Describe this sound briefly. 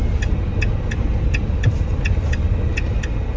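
A light helicopter hovering.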